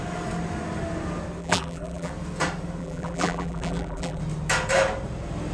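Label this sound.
background rumble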